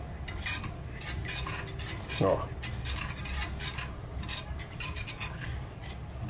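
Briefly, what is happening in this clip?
Wire whisk clicking and scraping against the inside of a stone pot as cornmeal is whisked into cold milk to dissolve the lumps. It makes a quick, uneven run of light metallic clicks.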